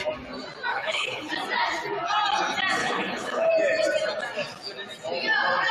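Indistinct chatter of several voices in a large school gymnasium, with one short thump right at the start.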